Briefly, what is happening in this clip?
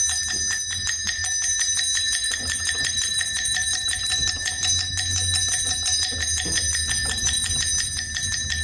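A bell ringing without pause, struck very rapidly so that its several high ringing tones hold steady, over a low hum.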